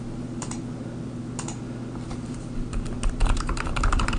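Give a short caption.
Fast typing on a kbdfans D84 v2 mechanical keyboard with lubed and filmed Durock Dolphin silent linear switches, Durock stabilizers and PBT Cherry-profile keycaps.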